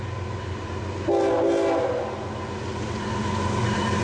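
Approaching BNSF diesel freight locomotives rumbling, with one short blast of the air horn about a second in: a chord of several notes held for under a second.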